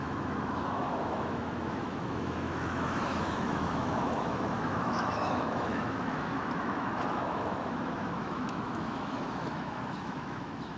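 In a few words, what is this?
traffic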